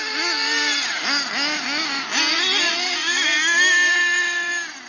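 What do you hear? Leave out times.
Small nitro glow engines of radio-controlled monster trucks running at high revs. The pitch rises and falls constantly as the throttle is opened and eased off.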